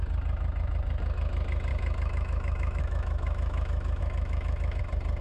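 VW T3 van's rear-mounted engine idling steadily during an engine check, heard up close at the open engine bay. It is an even low rumble.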